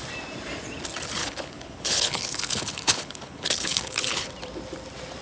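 Cucumber vine leaves rustling in three short bursts as they are pushed aside.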